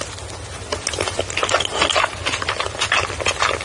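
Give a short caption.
Close-miked mouth sounds of eating ice cream mochi.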